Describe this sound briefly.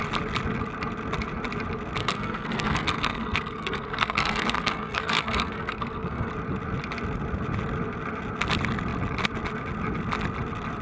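Vehicle engines running steadily, with a low hum under a noisy wash and frequent short knocks or bumps on the microphone.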